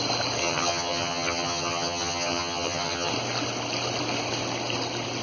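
Running water from a small pond waterfall: a steady, even rush.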